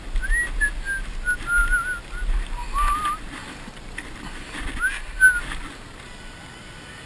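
Whistled notes that slide and waver, a descending run of short notes then a second brief phrase a couple of seconds later, over a low wind rumble on the microphone and a few sharp handling clicks.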